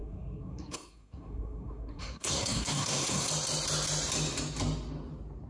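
A rapid, even run of sharp mechanical clicks, about five a second, starting nearly two and a half seconds in and lasting about two and a half seconds.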